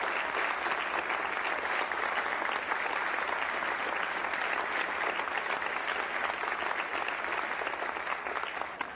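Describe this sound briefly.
Audience applauding.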